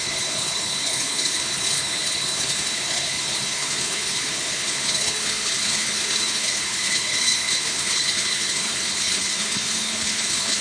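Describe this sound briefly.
PE/PP rigid plastic pelletizing line running: the steady noise of its extruder and machinery, an even hiss with a steady high whine over a low hum.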